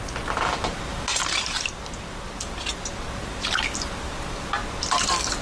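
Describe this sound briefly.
Pork-boiling broth poured from an aluminium pan into stainless steel bowls, dripping and splashing, with irregular clinks of a metal ladle against the pans. A faint steady hum runs underneath.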